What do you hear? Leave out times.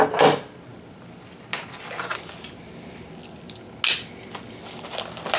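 Bubble-wrap packaging crinkling and tearing as it is cut open, in repeated bursts, with metal hardware clinking and clattering at other times.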